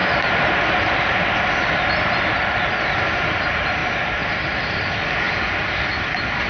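Distant regional electric multiple unit running past, its rumble slowly fading as it moves away. Two short sharp clicks, one about half a second in and one near the end.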